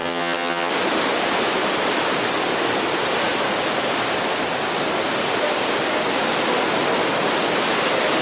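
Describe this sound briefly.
The Breitach river rushing through a deep, narrow gorge.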